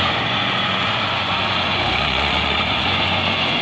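Massey Ferguson tractor's diesel engine running steadily under load, straining to drag the tractor free while its ridger is sunk deep in the soil. Its low note strengthens about two seconds in.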